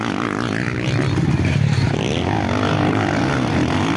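Motocross dirt bikes revving hard through a corner, one bike after another, the engine pitch rising and falling with the throttle.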